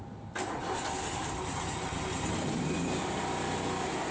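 Exmark Lazer Z zero-turn mower's engine running, with a sudden jump in level about half a second in. It then speeds up as the throttle is opened to about half throttle, ready for burnishing a new PTO clutch.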